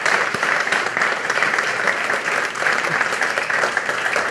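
Audience applauding: many hands clapping at once, holding a steady level.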